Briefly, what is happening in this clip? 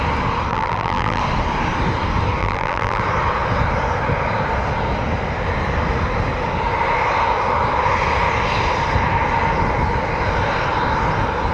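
Military jet engines running steadily: a constant whine over an even rushing noise that neither swells nor fades.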